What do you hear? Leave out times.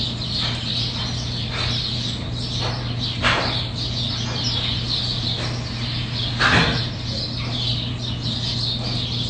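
House sparrows chirping in a steady, continuous chatter, with scattered short clicks.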